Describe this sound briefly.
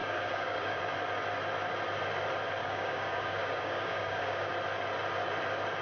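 Metal lathe switched on and running steadily, its motor, gearing and spinning four-jaw chuck making a constant whirring hum.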